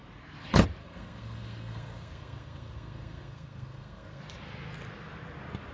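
A car door slams shut once, hard, about a second in. A steady low hum and a few faint ticks follow.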